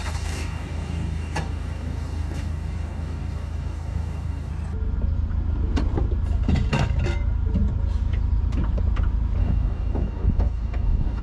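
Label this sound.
engine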